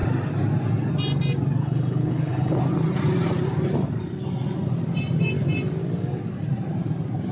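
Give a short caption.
Busy city road traffic heard from a moving motorbike: a steady engine drone.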